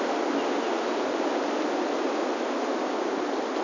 Leaves rustle in the wind
Relaxed athmosphere of rustling leaves in the wind in a forest. Recorded during a short walk.
nature, trees, wind, rustles, leaves, tree, forest, birds, field-recording